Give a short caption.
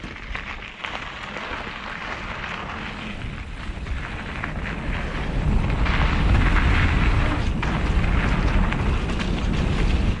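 Wind rushing over an action camera's microphone on a mountain bike descending dry dirt singletrack, mixed with the tyres rolling and rattling over the loose surface. It grows louder as speed builds.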